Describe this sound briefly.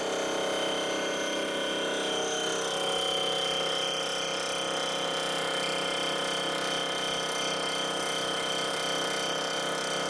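Rotary surfacing machine's spinning cutter head running over the deck of a Ford flathead four-cylinder engine block, a steady machine whine made of several even tones.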